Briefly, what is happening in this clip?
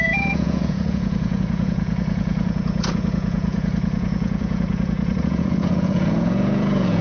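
Polaris RZR side-by-side engine idling steadily.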